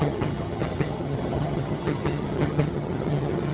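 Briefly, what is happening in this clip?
JR East E233-6000 series electric commuter train pulling out of the station and rolling past, its wheels clacking rhythmically over the rail joints.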